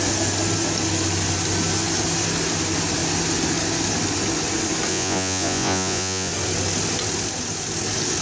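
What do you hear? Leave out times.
Komatsu crawler excavator's diesel engine running steadily at a low, even pitch.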